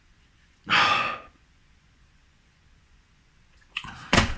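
A man's long, exasperated sigh, breathed out into his hands about a second in, then quiet until a short intake of breath near the end.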